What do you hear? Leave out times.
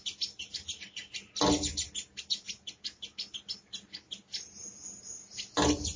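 A sunbird pecking at its own reflection.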